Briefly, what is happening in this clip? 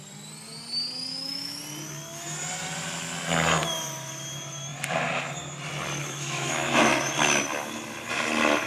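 Blade 550X electric RC helicopter spooling up.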